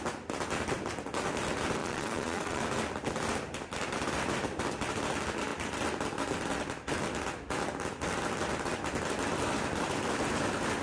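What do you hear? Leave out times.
A long string of small red firecrackers going off on pavement.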